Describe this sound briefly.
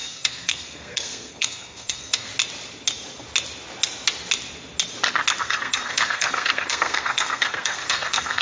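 Cooked crab's shell and leg tips clicking and tapping on a granite countertop as it is moved about by hand.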